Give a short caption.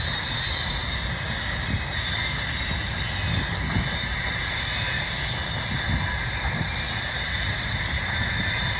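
Freight train of open gondola wagons rolling past steadily.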